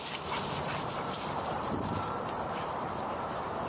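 Dogs play-wrestling, their paws scuffling and scrambling in dry leaves and mulch, with one brief louder sound about halfway through.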